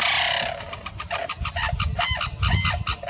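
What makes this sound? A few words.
birds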